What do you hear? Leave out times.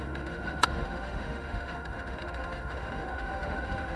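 Off-road side-by-side engine running under steady throttle on a dirt trail, a steady drone with a low rumble and slight rises and falls in pitch.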